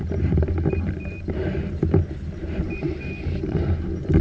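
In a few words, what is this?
beeper collar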